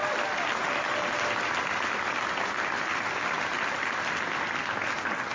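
Audience applauding at the close of a speech, a dense, steady clapping.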